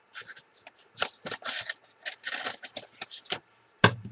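Paper and plastic rustling and scraping in irregular bursts as mailed trade packaging is opened and a trading card taken out, with two louder knocks near the end.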